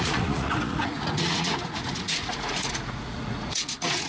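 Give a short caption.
A JCB 3CX backhoe loader running while its backhoe bucket pushes and drags steel rebar apart, with repeated sharp metallic clanks and rattles as the bars strike the bucket and each other.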